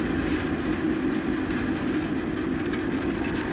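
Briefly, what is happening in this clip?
Race truck engine running hard at steady high revs.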